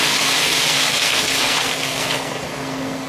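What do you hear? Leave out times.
Outdoor lakeside ambience.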